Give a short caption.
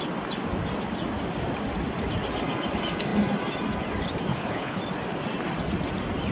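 Outdoor creek-side ambience: a steady high hiss over a low rumble, with scattered short, high bird chirps.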